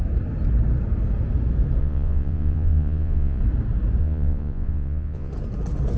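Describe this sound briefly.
Outdoor street ambience: a steady low rumble of traffic and air.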